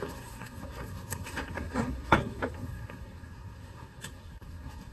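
A few faint, scattered metallic clicks and light knocks as a front brake caliper with its pads is handled and slid into place over the disc rotor.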